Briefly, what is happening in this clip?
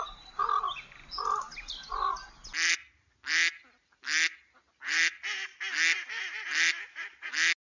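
A duck quacking in a quick run of about eight sharp quacks, a female mallard. Before it come six evenly spaced honking bird calls, and after it two short rough growl-like sounds.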